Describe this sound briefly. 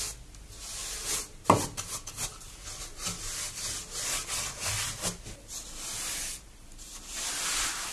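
Flat paint brush bristles sweeping dust and grit across a stair tread in short back-and-forth strokes: a soft, hissy rubbing.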